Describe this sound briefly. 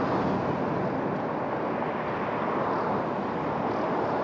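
Steady tyre and road noise with wind rush from a moving car, picked up by a microphone mounted on the car's outside.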